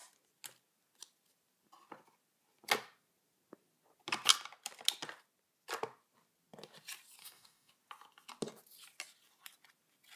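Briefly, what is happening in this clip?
Yu-Gi-Oh trading cards being handled and sorted onto a wooden table.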